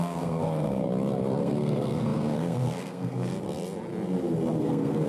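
Several racing motorcycle engines revving hard and easing off on a dirt track, their pitches overlapping and swinging up and down. The sound dips briefly about two and a half seconds in.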